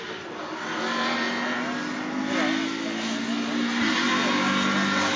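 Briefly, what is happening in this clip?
Renault Clio racing cars passing one after another under hard acceleration. Each engine note climbs and drops back as the car shifts up through the gears.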